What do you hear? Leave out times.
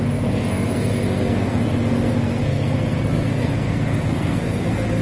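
An engine running steadily at a constant speed, a low drone that does not change, typical of the portable engine-driven rescue equipment (generator or power pack) used for cutting through concrete.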